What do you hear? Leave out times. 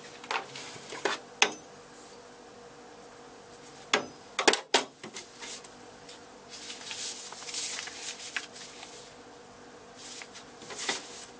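Handling noise from unpacking a Makita MakPac plastic tool case: scattered knocks, clacks and rustles as the circular saw is lifted out and the papers and plastic insert are moved.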